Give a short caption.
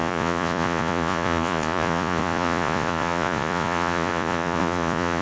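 Steady road and engine noise inside a moving car's cabin, with a few faint light ticks.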